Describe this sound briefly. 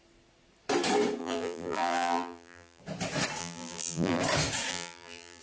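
Metal pots and pans clanking and clattering as they are taken out of a low kitchen cupboard and set down on a tiled floor. The sound comes in about eight short rounds of clatter with brief quiet gaps between them.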